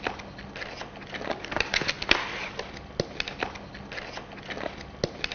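Cardboard box and packaging being handled and cut open: scattered clicks and rustling, with a louder crinkling scrape about two seconds in.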